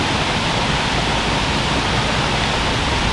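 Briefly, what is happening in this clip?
Steady rushing of flowing water, an even hiss that holds at one level with no breaks.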